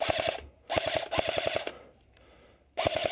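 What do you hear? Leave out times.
Airsoft rifle firing on full auto in short rapid bursts.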